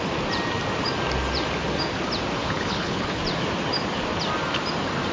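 A bird repeating a short, high chirp about twice a second, in alternating falling and level notes, over a steady rushing hiss. A single sharp click sounds just at the start.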